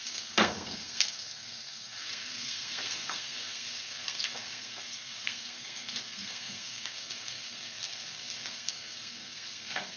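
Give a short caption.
Pork belly slices frying in butter in a non-stick pan, a steady sizzle. A few clicks of a ladle against the pan as the meat is moved.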